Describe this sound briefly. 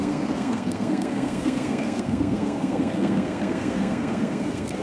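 Water-balanced funicular car of the Lynton & Lynmouth Cliff Railway rolling down its steep track, a steady rumble of wheels on rails.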